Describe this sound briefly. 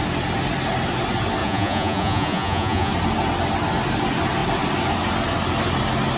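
PP hollow sheet extrusion line running: steady machine noise with a low hum.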